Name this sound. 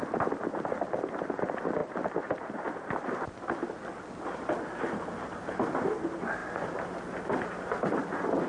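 horse hooves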